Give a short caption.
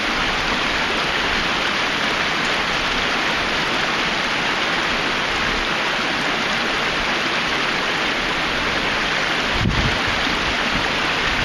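Steady rush of creek water running.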